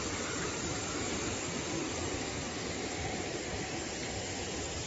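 Shallow, clear stream rippling over a gravel and rock bed: a steady, even rush of water.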